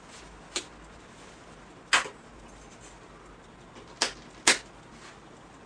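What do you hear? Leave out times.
Sharp knocks and clacks of painting tools being handled at an easel. Five irregular hits.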